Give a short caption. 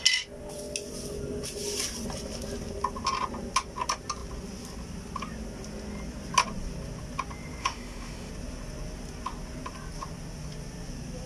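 Irregular clicks and taps of hard plastic as a refrigerator inverter circuit board and its black plastic housing are handled and fitted together.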